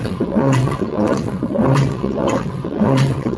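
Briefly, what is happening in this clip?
Electrolux LTA15 direct-drive top-loading washing machine agitating a full load of bedding and towels. The motor hums in short, evenly spaced strokes, with water sloshing in the tub.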